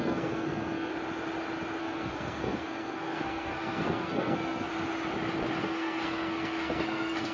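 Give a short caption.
Steady, even hum of an Embraer E195 airliner on the apron during pushback, one constant tone throughout. Several gusts of wind buffet the microphone.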